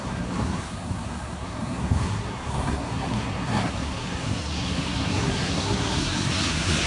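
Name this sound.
motor vehicle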